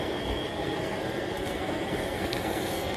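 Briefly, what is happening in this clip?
Cooling fans of a running desktop PC, led by the CoolMax 400 W power supply's fan: a steady, very loud rush of air with a thin high whine held throughout.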